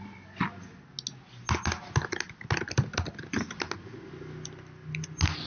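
Keystrokes on a computer keyboard, typed in quick runs of sharp clicks. A few harder key strikes come near the end.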